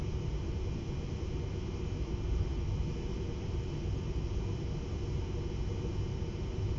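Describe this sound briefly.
Steady low rumble of a TER regional train heard from inside the passenger car while it runs at speed, with faint steady higher tones over it.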